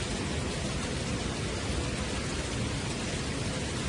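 Steady rain falling on a wet wooden deck and puddles: an even hiss with a low rumble underneath.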